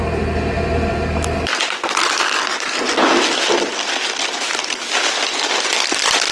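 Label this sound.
oven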